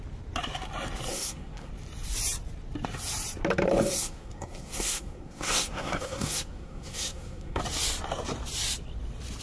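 Repeated scraping strokes in a steady rhythm, a little faster than one a second, with a short louder sound about three and a half seconds in.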